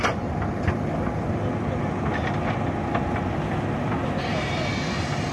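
JCB backhoe loader's diesel engine running under load as it digs out soil, with a few sharp metallic knocks from the bucket and arm. A louder hiss joins about four seconds in.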